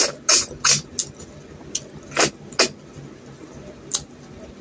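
Snails in curry being sucked out of their shells by mouth: about six short, sharp slurps, three in quick succession in the first second, two more around the middle and a last one near the end.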